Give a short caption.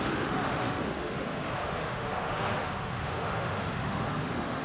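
Boeing 777-300 twin jet engines at takeoff thrust through the takeoff run and lift-off: a loud, steady rushing jet noise that swells as the airliner passes.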